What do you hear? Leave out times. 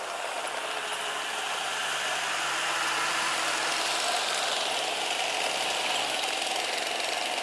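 Combine harvester's diesel engine running steadily as it drives along a narrow lane, heard from close behind.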